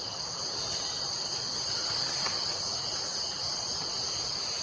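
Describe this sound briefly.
Steady high-pitched insect chorus, a continuous shrill drone without a break.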